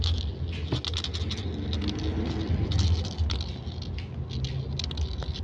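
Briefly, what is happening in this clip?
Light patter and rustling of kittens scrambling and pawing at a toy on a shaggy rug, with scattered small clicks, over a steady low hum.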